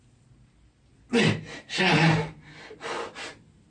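A man breathing hard from exertion: after a quiet second, a run of four gasping breaths, partly voiced, the second the longest.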